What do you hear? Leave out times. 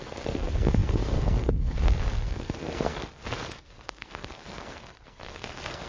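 Close-miked ASMR trigger sounds: crackly rubbing and scratching of an object right at the microphone.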